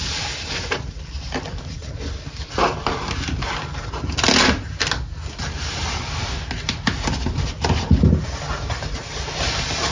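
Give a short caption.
Foam packing wrap and tissue paper rustling and rubbing as hands unfold them from around a hardback book.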